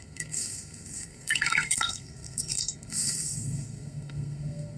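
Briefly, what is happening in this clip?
Water dripping into a ceramic bowl and saucer. A few scattered drops come first.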